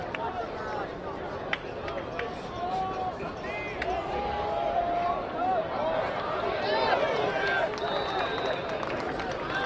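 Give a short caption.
Football crowd and sideline voices shouting and calling out over each other.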